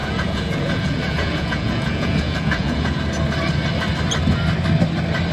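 Off-road trial 4x4's engine idling at a steady low rumble while the vehicle stands still, with a murmur of crowd voices behind it.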